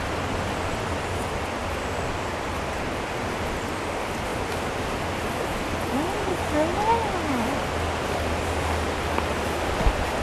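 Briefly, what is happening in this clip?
Mountain stream flowing steadily over rocks, with faint voices now and then.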